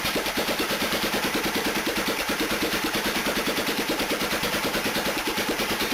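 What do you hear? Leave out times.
Honda GV400 single-cylinder vertical-shaft petrol engine running on a test bench, very loud, with the exhaust valve freshly lapped and the engine running well.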